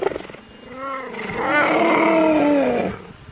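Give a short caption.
Cheetah calling.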